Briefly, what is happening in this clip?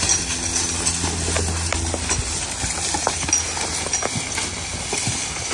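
A team of two draft mules walks, their hooves thudding and shuffling on leaf-covered dirt as they ground-skid a log.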